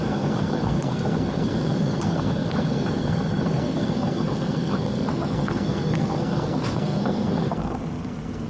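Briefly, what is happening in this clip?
A pot of beef and pork sinigang boiling hard, a dense steady bubbling crackle.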